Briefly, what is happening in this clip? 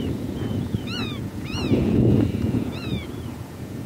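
A bird calling over and over.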